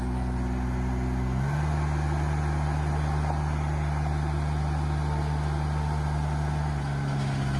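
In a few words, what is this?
road roller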